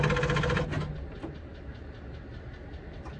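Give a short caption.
Military truck's diesel engine being started and run.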